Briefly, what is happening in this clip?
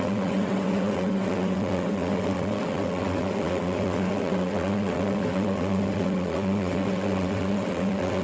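York reciprocating chiller running: compressor and fans making a steady, loud machine hum with a strong low drone.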